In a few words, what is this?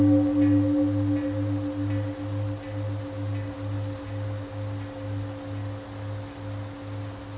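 singing bowl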